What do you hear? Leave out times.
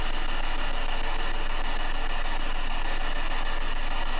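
Spirit box radio scanner sweeping through stations: loud, steady radio static hiss with a low hum underneath.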